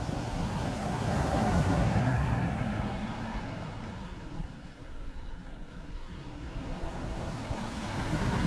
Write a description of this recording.
Sound of the waves, Zoom H4n+ Rode NT4